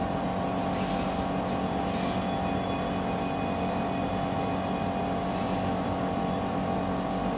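Steady mechanical hum with a few constant tones, with a brief faint rustle about half a second in.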